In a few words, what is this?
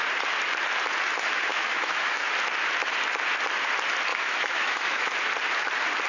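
applause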